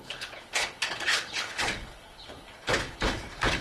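Metal door chains being latched and the door tugged against them: a quick run of light metallic clicks and rattles, then three heavier knocks near the end as the door is pulled against the chains.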